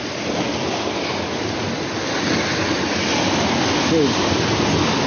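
Small sea waves, about two or three feet high, breaking and washing over shoreline rocks. It is a continuous rushing surf that swells slowly.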